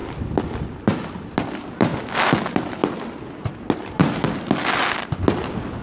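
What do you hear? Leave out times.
Aerial firework shells bursting in a rapid, irregular string of sharp bangs, with crackling and hissing between them.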